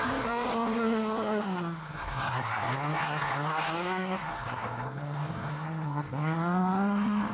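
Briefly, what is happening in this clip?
A drifting car's engine revving up and down again and again, with tyre squeal from the sliding car swelling and fading over it.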